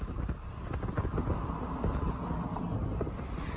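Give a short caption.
Steady rush of wind and road noise in a car driving at speed, strongest in the low end.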